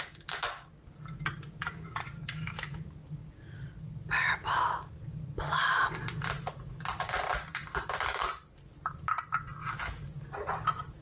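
Velcro-joined halves of plastic toy fruit being pulled and cut apart with a toy knife: several short tearing rips, with small clicks of plastic pieces knocking together and on a paper plate in between.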